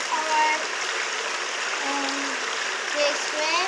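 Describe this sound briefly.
Steady rush of running water.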